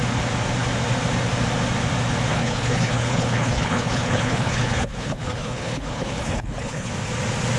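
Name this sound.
furnace blower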